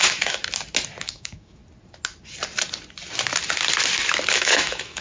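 Plastic packets of diamond painting drills crinkling and crackling as they are handled, with a pause of about two seconds in the middle.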